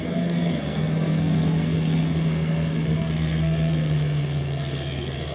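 Kubota L5018 diesel tractor engine running steadily under load as it pulls a rotary cultivator through the soil, its hum growing a little louder and then easing off near the end.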